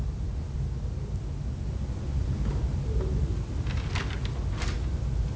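Steady low room rumble, with a handful of short rustles and scuffs about three and a half to four and a half seconds in.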